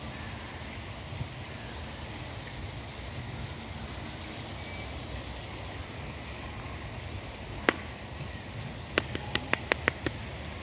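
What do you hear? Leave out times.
Steady outdoor background hiss by a woodland pond.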